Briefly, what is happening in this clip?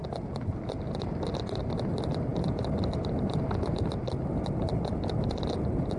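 Mountain bike riding fast down a leaf-covered dirt trail: knobby tyres rumbling and crunching over the ground, with dense rattling and clicking from the bike over the bumps.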